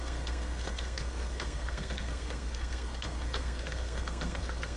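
Computer keyboard keys clicking faintly and irregularly as a short phrase is typed, with a low steady hum underneath.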